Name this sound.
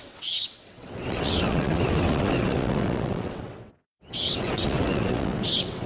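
ocean waves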